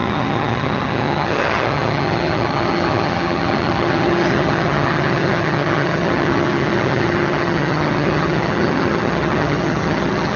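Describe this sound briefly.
Open-piped V8 Scania truck engines running loudly as the trucks drive through a concrete underpass.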